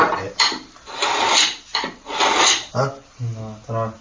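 A hand-held blade scraping against the wall or stone edge in several strokes, each lasting under a second. A short murmur of voice comes near the end.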